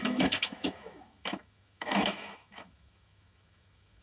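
HP LaserJet Pro 100 color MFP M175nw turning its toner cartridge carousel to the next position: a run of mechanical clicks and clacks, loudest about half a second in and again about two seconds in, stopping about three seconds in as the carousel settles.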